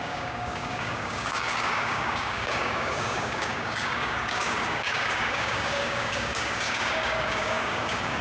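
Ice hockey game play: steady rink noise broken by sharp knocks of sticks and puck, the three loudest about two, three and a half, and nearly five seconds in.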